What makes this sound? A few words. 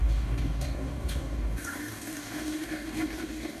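pouring water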